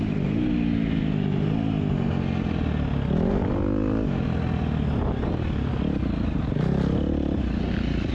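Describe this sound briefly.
Motocross dirt bike engine under hard acceleration, its pitch repeatedly climbing and dropping back as the rider goes through the gears and rolls off for corners.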